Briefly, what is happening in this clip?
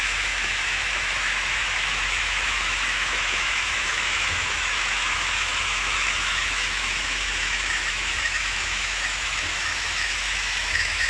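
Märklin H0 model trains running on Märklin C-track: a steady rushing rattle of metal wheels rolling over the track.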